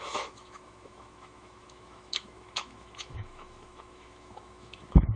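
A man slurping noodles from a bowl held to his mouth, then a few light clicks as he chews. A loud, low thump about five seconds in is the loudest sound.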